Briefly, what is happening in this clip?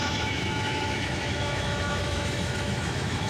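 Freight train's autorack cars rolling past close by: a steady loud rumble and rattle of steel wheels on rail. Thin high steady tones of squealing wheels ride on top of it.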